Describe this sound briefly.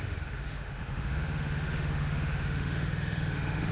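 Kawasaki Ninja 650's parallel-twin engine heard from on the bike at low speed, its revs rising and falling as it accelerates and eases off several times.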